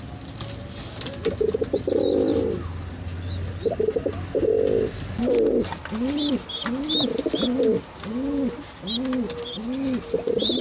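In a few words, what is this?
pigeon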